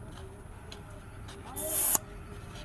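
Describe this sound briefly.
Air hissing out of a motorcycle's front tyre valve as it is pressed open.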